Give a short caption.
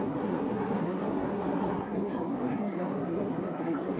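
Steady drone of the motor ship MS Oldenburg's diesel engines under way, with water rushing past the hull and wind on the microphone.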